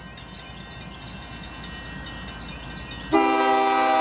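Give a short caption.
Grade-crossing bell ringing in quick, even strokes while an approaching GE ES40DC diesel locomotive's rumble slowly grows louder.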